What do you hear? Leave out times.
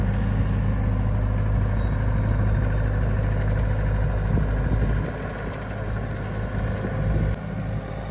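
Compact excavator's diesel engine running steadily while its log grapple handles logs.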